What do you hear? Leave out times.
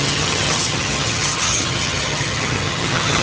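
High-pressure water jet from a hose spraying mud off a tractor's tyres and body, a steady hiss over the constant hum of the washing pump's motor.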